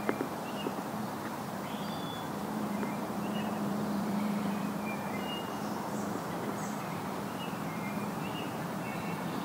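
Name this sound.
birds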